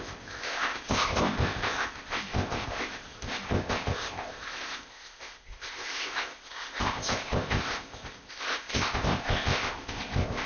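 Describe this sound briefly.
A person shadowboxing: sharp, noisy breaths and bare feet shuffling on foam floor mats, coming in irregular bursts with short pauses between combinations.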